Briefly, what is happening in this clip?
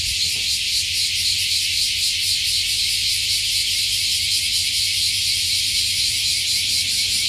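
A chorus of many cicadas singing together in a dense, continuous high-pitched buzz that pulses finely.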